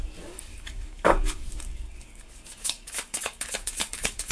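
A deck of tarot cards shuffled by hand, cards slapping and clicking against each other in quick irregular strokes, with one louder thump a little over a second in.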